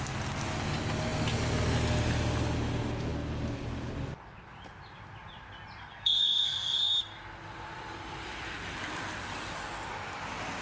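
Road-race noise at the roadside: a steady rush with a low rumble as the bunch and its vehicles pass close, cut off sharply about four and a half seconds in. After that comes a quieter road sound that slowly builds, and a shrill whistle blown once for about a second, about six and a half seconds in.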